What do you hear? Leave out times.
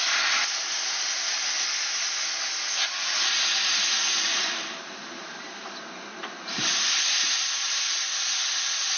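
Compressed air hissing steadily from an air-blast nozzle aimed at the bit of a MillRight CNC router. It is strong, "pretty darn powerful", and is fed from an air compressor through a needle valve.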